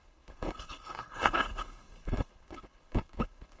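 Brief handling noise: a short rustling scrape about a second in, lasting under a second, with near silence around it.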